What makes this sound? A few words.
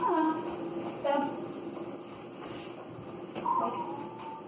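voice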